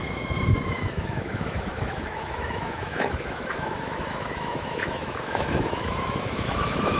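Motorcycle engines running as the bikes ride through a shallow river ford, with two sharp knocks about a half and three seconds in.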